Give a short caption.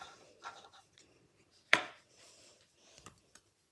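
Hands handling plastic parts on a scale model car: spells of rubbing and scratching as a clear plastic roof panel is fitted and glued in place.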